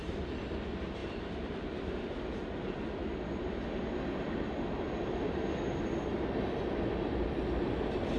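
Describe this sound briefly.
Canadian Pacific diesel freight locomotives passing close by.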